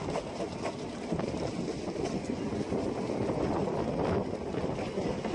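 Wind buffeting the phone's microphone on a moving scooter: a steady, loud rushing noise with no engine note.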